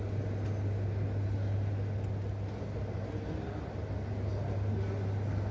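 Steady low hum and rumble of a moving escalator.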